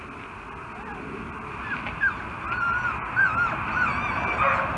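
Young puppies whining and squeaking while play-fighting: a run of short, wavering high-pitched calls that starts about two seconds in and grows louder near the end.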